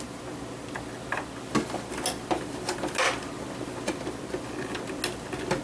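Scattered clicks and taps of a SATA cable and its plastic connector being handled and pushed against a drive inside a cramped steel computer case, with one sharp, loud click about three seconds in.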